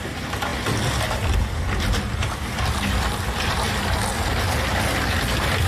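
Remote-controlled LEGO train's electric motor running on low batteries and its wheels rolling over plastic LEGO track, a rumble that grows louder about a second in as the train comes past, with light clicks.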